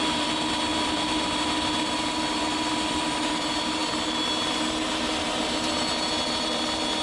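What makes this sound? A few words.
welding arc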